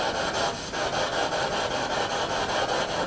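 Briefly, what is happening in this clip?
A ghost-hunting spirit box, a radio sweeping rapidly through stations, giving a steady hiss of static.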